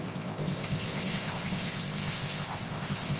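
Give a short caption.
Masala-coated whole fish frying in a wide pan of hot oil.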